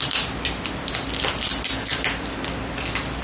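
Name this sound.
crawfish shell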